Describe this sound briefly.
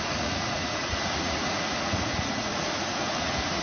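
Water jetting high out of a broken water line at the roadside and spilling across the pavement: a steady rushing hiss that does not change.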